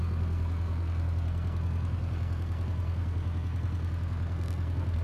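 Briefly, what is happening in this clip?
Antique farm tractor engine idling steadily with a low drone.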